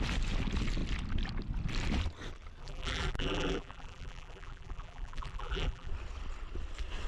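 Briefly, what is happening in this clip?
Surf water rushing and splashing over a wrist-mounted action camera's microphone during a bodyboard ride.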